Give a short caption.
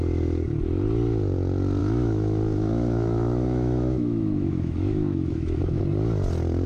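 Kawasaki KLX 140L dirt bike's single-cylinder four-stroke engine under hard riding, its pitch rising and falling again and again as the throttle is worked, with a few brief drops in revs.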